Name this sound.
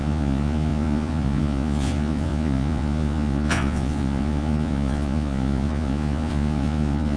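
hand saw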